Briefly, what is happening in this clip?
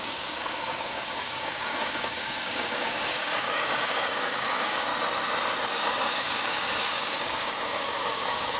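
Hypertherm Powermax 1250 air-plasma torch on a CNC table cutting 1/8-inch mild steel, with a steady loud hiss.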